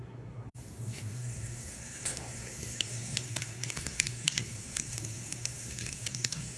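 Whole spice seeds frying in hot oil in a small pan: a steady sizzle with sharp pops and crackles, which come thick and fast from about two seconds in.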